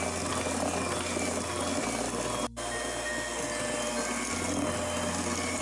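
Electric hand mixer running steadily, its beaters churning thick chocolate cake batter in a stainless steel bowl, with a momentary dropout nearly three seconds in.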